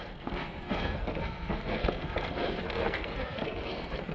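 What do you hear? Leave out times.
Mountain bike riding over rough, rocky ground: tyres rolling on rock and the bike rattling, with frequent sharp knocks and clatters from hits on rocks.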